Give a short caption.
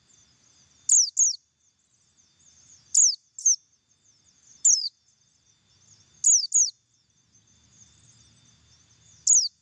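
Buxtoni white-eye (pleci) giving its double call: short, sharp, high notes that fall in pitch.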